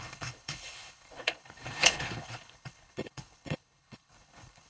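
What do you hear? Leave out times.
Irregular short rasps, creaks and clicks of braided fishing line being pulled through the urethane bead of a car windshield.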